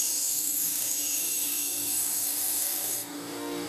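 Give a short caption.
Bench grinder fitted with MDF wheels running steadily, with the hiss of a machete's steel edge rubbing against the spinning compound-charged wheel as the burr is honed off.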